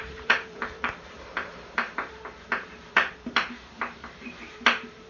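Chalk tapping and scratching on a chalkboard as words are written: a quick, uneven run of short clicks, about three a second.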